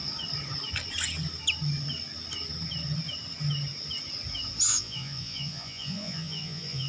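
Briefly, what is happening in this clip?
Night insects: a steady high-pitched drone with a fast, even train of cricket chirps beneath it, broken by a few faint clicks.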